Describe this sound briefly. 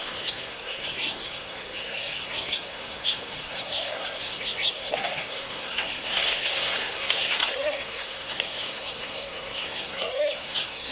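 Many birds chirping and calling throughout.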